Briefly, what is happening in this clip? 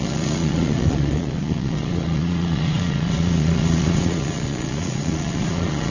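Small engine of a homemade walk-behind brush mower running steadily while the mower works through brush.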